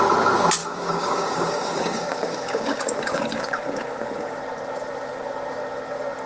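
A 1938 Bridgeport M-head milling machine running an end mill through a finishing cut with coolant pouring over the work. The sound cuts off suddenly with a click about half a second in. After that there is only a faint hiss with light ticks.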